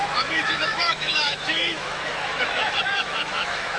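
Boxing arena crowd noise with voices shouting out, once in the first two seconds and again about three seconds in.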